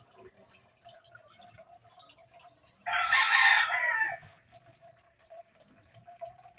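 Aquarium water trickling and dripping steadily. About three seconds in, a loud call lasting a little over a second cuts across it, its pitch falling at the end.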